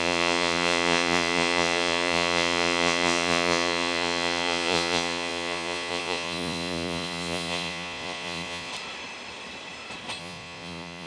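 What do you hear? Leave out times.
Freight train pulling out of a yard, hauled by an EF66 electric locomotive, its wagons' wheels clacking over rail joints in a quickening rhythm, with a steady high whine.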